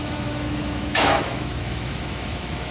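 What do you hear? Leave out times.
Cargo crane machinery running with a steady, loud drone as a crawler excavator is hoisted on the spreader beam.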